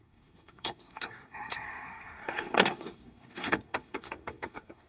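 A rooster crows once, a held call about a second long, over a run of sharp clicks and wet smacks from eating noodles close to the microphone.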